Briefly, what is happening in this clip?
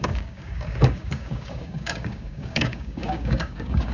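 Footsteps on a wooden plank boardwalk: irregular knocks and clicks of shoes on the boards, over a low rumble.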